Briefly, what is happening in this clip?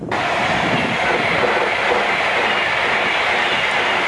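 Class 390 Pendolino electric train passing at speed close by: loud rushing wheel and air noise with a steady high whine.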